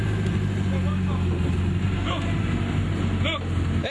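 A car engine running steadily with a loud low rumble, with a few faint voices over it.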